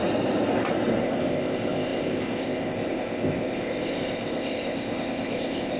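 High-output propane wok burner running steadily on low under an oil-coated carbon-steel wok, a constant rushing noise of the gas flame, with a few sharp ticks.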